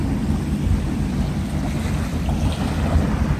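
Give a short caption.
Steady low rumble of wind blowing on the microphone at the seashore.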